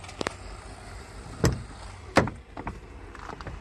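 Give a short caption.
Cab door of a Scania G450 truck being opened.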